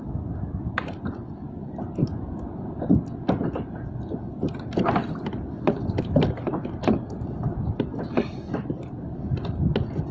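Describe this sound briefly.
Water lapping and slapping against a fishing kayak's hull, with irregular knocks and clicks from fishing tackle being handled in the boat.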